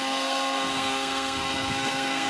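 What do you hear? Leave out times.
Parkside PADM 1250 planer-thicknesser running as a jointer, its cutterblock planing the edge of an oak board at 0.5 mm depth. The motor whines steadily under the rough hiss of the cut.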